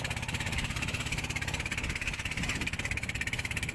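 Engine of a small wooden fishing boat running steadily underway, with a rapid, even chugging pulse.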